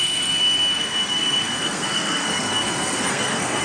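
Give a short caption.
Fouga Magister's twin Turbomeca Marboré turbojets running with a steady high whine.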